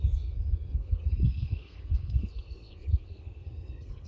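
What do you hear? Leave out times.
Several songbirds singing and calling.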